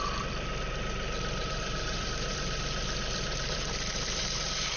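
LS MT342 tractor's diesel engine idling steadily, with water gushing out of the bottom valve of a full IBC tote as a rushing hiss that grows louder near the end.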